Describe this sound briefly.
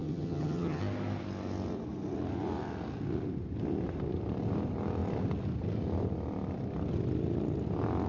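Several motorcycles running together as a group, their engines revving up and down at overlapping pitches.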